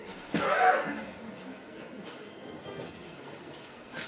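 A brief loud vocal sound with a pitch that rises and falls, like a cough, about half a second in, followed by quiet hall murmur.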